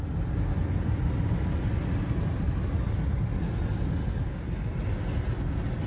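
Loud, steady rumbling noise inside a car's cabin, heaviest in the low end with a hiss above it, easing off slightly near the end.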